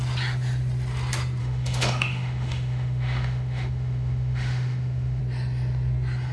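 A steady low electrical hum, with soft breathy puffs coming every half second to a second and a couple of faint clicks.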